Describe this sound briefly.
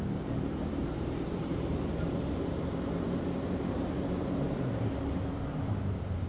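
Street traffic noise.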